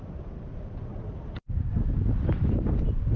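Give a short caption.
Wind buffeting the camera microphone with a loud, low rumble.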